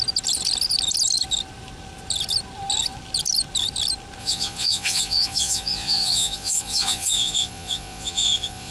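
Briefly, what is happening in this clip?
Pen tip scratching across paper in quick, irregular drawing strokes, with short pauses between them.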